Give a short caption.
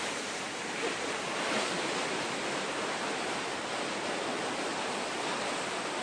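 Ocean shorebreak.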